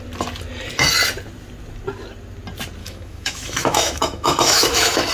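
Plastic slotted spatula stirring spiced plantain cubes in a stainless steel bowl, clinking and scraping against the metal. There is one knock about half a second in, then a busier run of scrapes and knocks over the second half.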